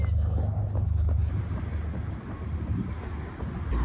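Wind buffeting the camera's microphone during a run, a low rumble that is strongest for about the first second and a half and then eases.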